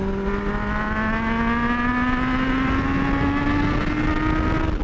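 Suzuki Bandit 600's inline-four engine under hard acceleration. Its note steps up at the start, climbs steadily for about five seconds and levels off near the end, with wind rushing past.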